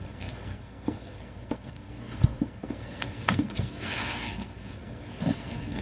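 Screwdriver tip prodding and scraping at a rotting wooden sill board laid on the ground: scattered small clicks and taps, with a longer scratchy scrape about four seconds in.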